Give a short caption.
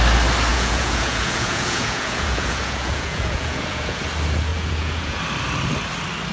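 A flatbed crane truck driving past close by.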